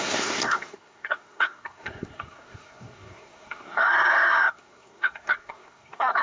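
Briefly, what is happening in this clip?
Wild turkey toms gobbling close by.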